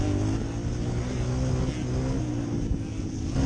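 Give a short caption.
Dirt bike engine revving up and down as the rider accelerates and shifts along the track, close up from the rider's helmet.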